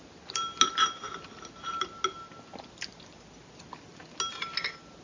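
Metal spoon clinking against a ceramic soup bowl, half a dozen light ringing clinks spaced unevenly, with quiet chewing and eating sounds between.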